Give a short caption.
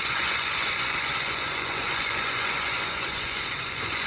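Oxy-fuel cutting torch hissing steadily as its flame and oxygen jet cut a hole through a steel forklift fork.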